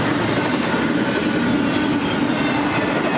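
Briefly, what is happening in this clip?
Double-stack intermodal freight cars rolling past close by: a steady, loud rumble and rattle of steel wheels on the rails, with faint thin high whines drifting down in pitch over it.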